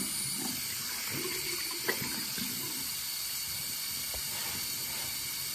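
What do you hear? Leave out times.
Water running steadily in a bathroom.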